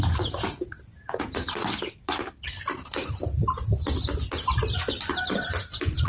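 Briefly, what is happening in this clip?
Chickens clucking as they feed, over a dense patter of beaks pecking feed off cardboard.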